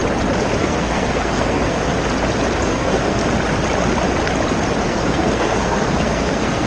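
River water rushing past rocks in the shallows, a steady even rush.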